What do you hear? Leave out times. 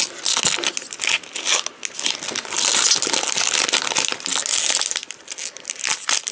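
Foil wrapper of a Pokémon trading card booster pack being torn open and crinkled by hand.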